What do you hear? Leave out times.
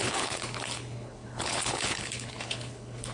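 Clear plastic bag crinkling and rustling as a bagged jersey is handled.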